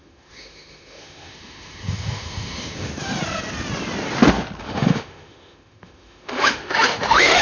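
Brushless electric motor and drivetrain of a Hobao Hyper ST Pro RC truck whining as it speeds up and slows down, its pitch gliding up and down, with two short bursts of throttle about halfway through. Loudest near the end as the truck passes close by.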